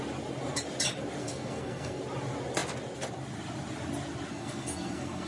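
Steady hum of factory machinery, with several sharp metallic clicks and knocks at intervals, the loudest about two and a half seconds in.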